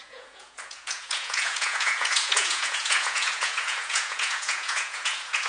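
A small audience applauding with hands, starting with a few claps and swelling into steady applause within the first couple of seconds.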